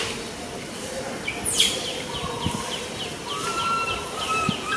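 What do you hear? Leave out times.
Background bird chirping outdoors.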